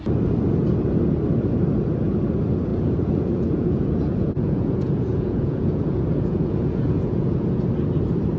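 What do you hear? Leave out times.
Steady low rumble of airliner cabin noise in a Boeing 787-9, heard from an economy seat.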